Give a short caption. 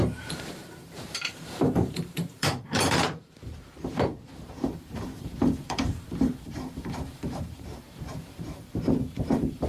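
Channel-lock pliers turning the forcing nut of a Moen cartridge puller, with metal creaking, scraping and clicking in irregular strokes as a stuck Moen 1225 shower cartridge is drawn out of its valve body.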